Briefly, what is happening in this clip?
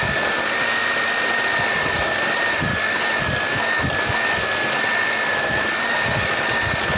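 Electric hand mixer running steadily, its beaters churning flour into cake batter in a bowl: a constant high motor whine over irregular low thuds from the beaters in the mix.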